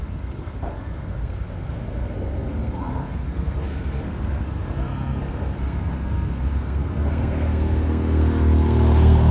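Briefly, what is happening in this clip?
Heavy MAN TGS truck's diesel engine working hard under load as it hauls a low-bed trailer carrying a crawler crane.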